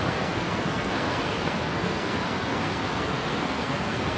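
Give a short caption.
Steady rain falling with a rushing river, an even hiss of water.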